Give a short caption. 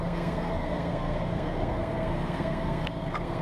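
Twin Mercury outboard motors running steadily under way, a constant drone over the rush of wind and water.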